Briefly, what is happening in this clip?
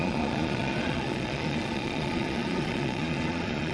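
Motorcycle riding on the road: steady engine and wind noise.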